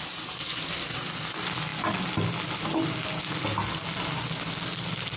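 Potato, green banana and soya chunks sizzling in hot oil in an aluminium kadai, a steady frying hiss. A few sharp knocks of metal utensils against the pan come in the middle.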